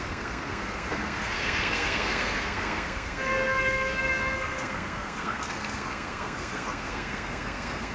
Schönleinstraße, Berlin, Deutschland - Soundwalk Schönleinstrasse
Soundwalk: Along Schönleinstrasse until Urbanstrasse
Friday afternoon, sunny (0° - 3° degree)
Entlang der Schönleinstrasse bis Urbanstrasse
Freitag Nachmittag, sonnig (0° - 3° Grad)
Recorder / Aufnahmegerät: Zoom H2n
Mikrophones: Soundman OKM II Klassik solo